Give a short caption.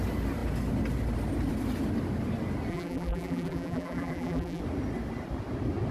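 Daegu Metro Line 3 monorail train running: a steady low rumble.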